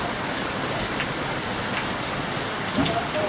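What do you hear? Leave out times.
Steady rushing and splashing of falling water at a water mill whose wheel is stopped.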